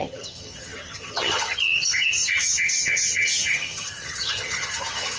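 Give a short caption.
A small bird chirping.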